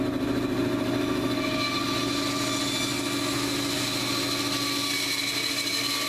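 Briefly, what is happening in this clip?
Bandsaw running steadily, its blade cutting into a section of old log.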